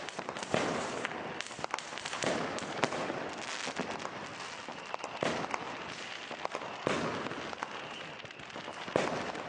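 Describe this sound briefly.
New Year's Eve fireworks and firecrackers going off all around in a dense, continuous crackle of small bangs, with louder single bangs standing out several times.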